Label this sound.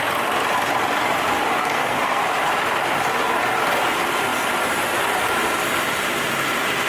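model train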